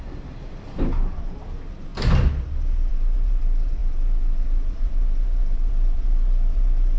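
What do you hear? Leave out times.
Sliding doors of a Seibu 6000 series electric train closing at a station stop.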